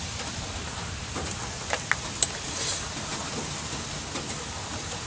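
Steady rain hiss, with a few light metallic clicks about one and a half to two and a half seconds in from a small wrench working a battery terminal clamp bolt.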